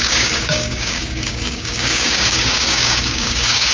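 Soft handling noise of plastic food-prep gloves rubbing over raw whole chicken on a metal baking tray, with one light click about two-thirds of a second in.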